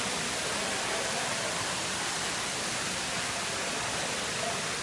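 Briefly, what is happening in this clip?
Decorative rock waterfall splashing steadily: a constant rush of water falling over the rocks.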